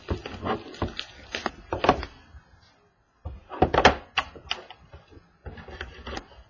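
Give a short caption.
Hands unwrapping and opening a sealed trading card box: plastic wrapper crinkling and tearing.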